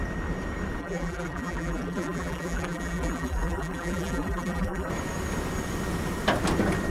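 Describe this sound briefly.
Wind rushing over the microphone and road noise from a pickup truck driving, heard from its open bed.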